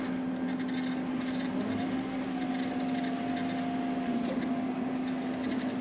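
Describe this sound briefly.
Scania OmniLink single-deck bus's diesel engine and drivetrain running steadily under way, heard from inside the passenger saloon: a steady low drone.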